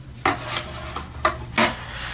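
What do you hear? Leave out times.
Hard plastic base of an Orbeez Jewelry Maker kit handled and set down on a table.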